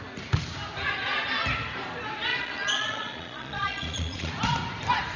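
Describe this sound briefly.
Volleyball play in a large, echoing gym hall: thuds of the ball being served, passed and hit.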